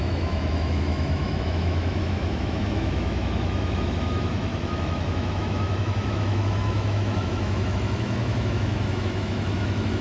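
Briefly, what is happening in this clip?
Class 66 diesel-electric freight locomotive with its two-stroke V12 diesel under power, pulling away from a stand with a heavy container train. It makes a deep, throbbing rumble that grows slowly louder, with a thin whine that rises in pitch as the train gathers speed.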